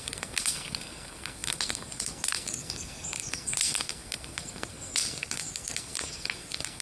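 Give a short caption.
Campfire of dry conifer twigs and split logs crackling, with many sharp pops and snaps.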